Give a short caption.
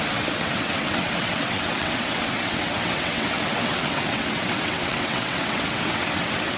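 River waterfall rushing loudly and steadily as whitewater pours over rock ledges.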